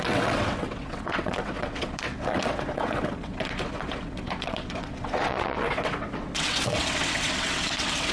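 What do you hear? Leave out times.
Fried rice sizzling on a hot griddle pan.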